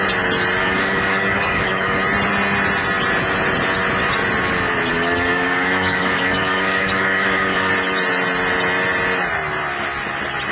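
Honda Pilot FL400 buggy's single-cylinder four-stroke engine running under way at fairly steady revs, which drop near the end. Wind and rushing noise over the microphone.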